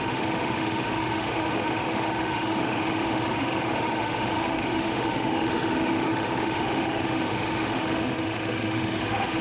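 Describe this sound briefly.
CK6432 CNC lathe with its spindle and chuck spinning while a turret-mounted tool turns a bar, a steady mechanical hum with a high whine.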